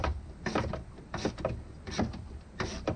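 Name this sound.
ratchet wrench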